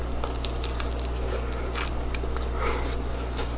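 A person biting into a sandwich on a bun and chewing it, with small scattered crunches and mouth clicks over a steady low hum.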